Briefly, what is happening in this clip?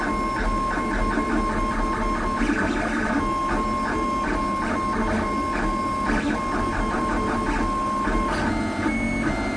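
Lulzbot TAZ 6 3D printer printing.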